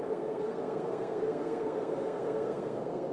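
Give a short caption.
Metro train running through a tunnel, heard from inside the carriage: a steady rumble with a drawn-out tone that climbs slowly in pitch.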